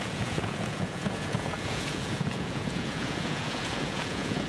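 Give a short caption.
Single-shaft shredder running under load, its toothed rotor tearing PE aluminized film.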